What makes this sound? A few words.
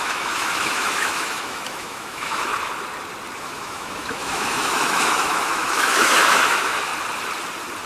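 sea waves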